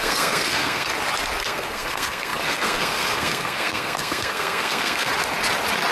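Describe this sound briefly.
Nylon tent fly rustling and scraping as it is handled at a corner.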